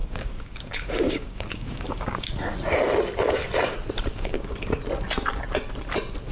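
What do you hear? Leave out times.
Close-miked eating sounds: crunchy bites and wet chewing of sauced fried chicken.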